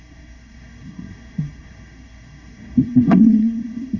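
A steady low hum over quiet room sound. About three seconds in come a few low thumps and one sharp knock from the lectern microphone being handled.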